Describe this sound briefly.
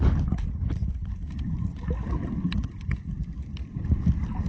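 Water heard through a waterproof action camera as it goes under: a muffled low rumble and gurgling while submerged.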